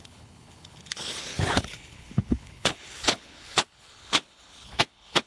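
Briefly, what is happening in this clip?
Roman candle fireworks firing.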